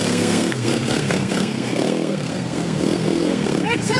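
Motorcycle engine pulling away and riding off, its pitch rising and falling with the throttle.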